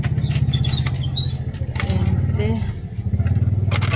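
Coins clinking and dropping as they are shaken out of a plastic piggy bank onto a cardboard pile of coins, over the steady low drone of an idling motor-vehicle engine.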